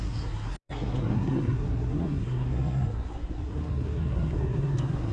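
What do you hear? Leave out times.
Kenworth W900 tractor's Cummins ISX diesel engine running on the road, a steady low drone whose pitch shifts in steps with load and gear.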